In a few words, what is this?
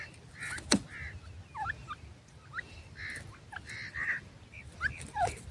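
francolin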